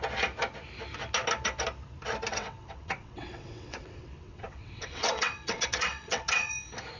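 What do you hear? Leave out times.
Steel shift parts in a Ford tractor 5-speed transmission clicking and clinking as a shifter gate is fitted onto its shift rail by hand. Light clicks throughout.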